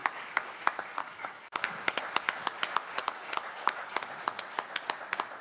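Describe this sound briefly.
Audience applauding, a dense mass of hand claps.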